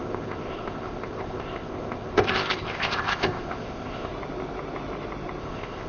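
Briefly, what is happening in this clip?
Slide projector running with a steady fan hum.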